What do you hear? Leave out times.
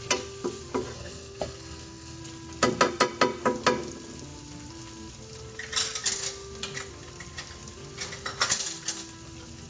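Pork belly and shrimp paste sizzling in a frying pan while a wooden spatula stirs them, scraping and tapping on the pan.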